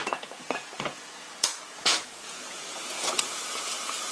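A metal spoon and wooden spatula clacking against a frying pan, a few separate knocks, then the sauce in the pan sizzling louder from about three seconds in as the stirring begins.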